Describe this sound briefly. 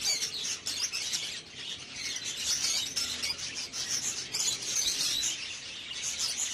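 Many small caged birds chirping and chattering at once, a dense, unbroken twittering.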